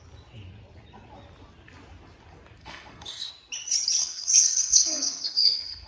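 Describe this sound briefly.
Birds chirping.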